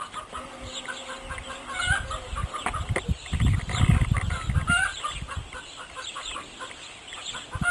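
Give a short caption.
Chickens clucking off and on in short rising calls, with intermittent low rumbles mixed in.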